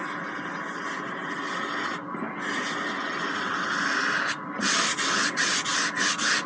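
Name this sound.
paintbrush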